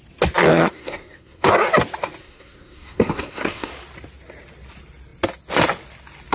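A hand-held palm harvesting blade hacking at the stalk of an oil palm fruit bunch: a series of short, rough strikes and scrapes, unevenly spaced, some coming in close pairs.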